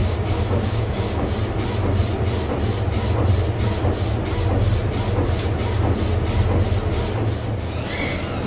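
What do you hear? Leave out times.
Direct-to-garment inkjet printer's print head carriage shuttling back and forth as it lays down the white ink underbase.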